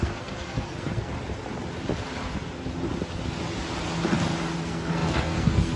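Outboard motor of a small runabout running at planing speed, growing louder as the boat approaches from about three and a half seconds in. Wind buffets the microphone throughout.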